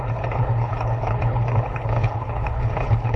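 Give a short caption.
Steady wind and road rumble picked up by a handlebar-mounted GoPro on a bicycle being ridden.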